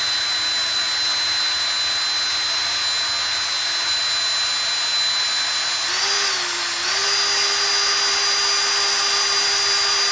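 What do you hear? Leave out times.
Cordless drill running steadily under load, drilling out a rusted screw head in a steel window pivot bar, with an even motor whine.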